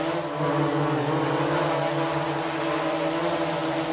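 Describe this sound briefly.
Quadcopter drone's propellers humming steadily, a stack of even tones that waver slightly in pitch.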